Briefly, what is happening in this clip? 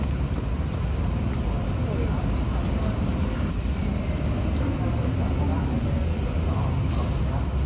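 Busy city street traffic: a steady low rumble of cars, motorcycles and buses.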